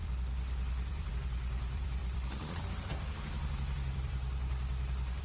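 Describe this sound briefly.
Datsun 240Z's L-series straight-six, with a crossflow head and triple sidedraft carburettors on open velocity stacks, idling steadily.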